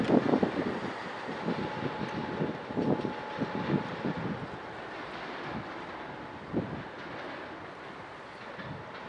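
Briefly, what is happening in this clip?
ČD class 460 electric multiple unit pulling away over pointwork, its wheels clacking over rail joints and switches in a cluster of knocks, with one more knock a little later.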